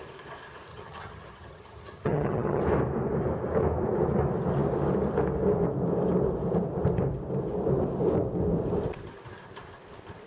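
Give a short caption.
Thunderstorm with steady rain, broken by two long rolls of thunder.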